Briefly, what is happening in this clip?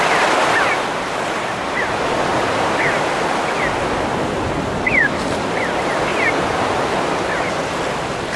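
Small sea waves washing up a sandy beach.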